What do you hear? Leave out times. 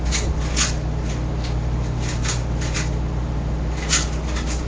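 Rubik's cube being turned quickly: strings of short plastic clicks in irregular clusters, over a steady low hum.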